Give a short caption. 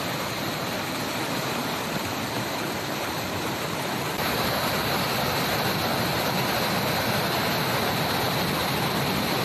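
Man-made waterfall.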